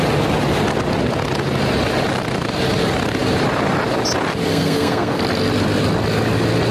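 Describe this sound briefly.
Motorcycle ride at a steady cruising speed: wind rushing over the microphone, with the bike's engine humming underneath.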